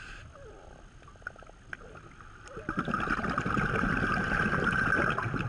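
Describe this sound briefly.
Scuba diver breathing through a regulator, heard underwater through the camera housing.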